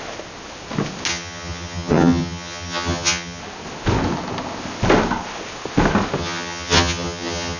wooden floor, old, creaking, footsteps, walking
Recording of me walking on a old wooden floor.